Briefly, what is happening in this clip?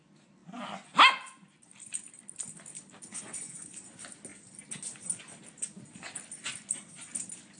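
Two small dogs, one a chihuahua, tussling.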